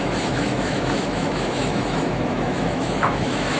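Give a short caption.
Chalk writing on a blackboard: faint scratching in short strokes.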